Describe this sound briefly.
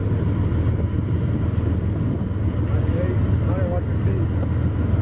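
Heavy military vehicle engines running.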